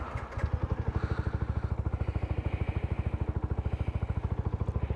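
Freshly rebuilt Yamaha Y15ZR's 150 cc single-cylinder four-stroke engine idling, with an even, steady beat of about a dozen pulses a second.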